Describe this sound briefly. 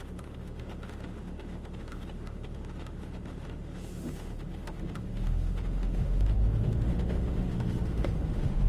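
Inside the cabin of a 2022 Lexus ES300h hybrid driving on wet roads: a low tyre and road rumble with rain ticking on the car.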